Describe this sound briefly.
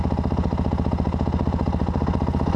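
Honda CRF450R dirt bike's single-cylinder four-stroke engine running steadily.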